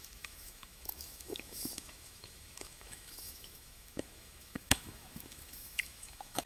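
Close-miked mouth sounds of someone chewing and biting candy: scattered crunches and wet clicks. The sharpest comes a little after halfway, and the loudest comes near the end.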